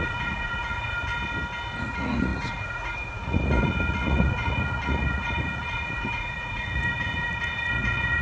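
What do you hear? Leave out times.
Railroad crossing warning bell ringing steadily.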